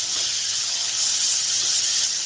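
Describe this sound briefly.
Finely chopped onions sizzling steadily in hot oil in a kadhai, being sautéed soft over a medium flame.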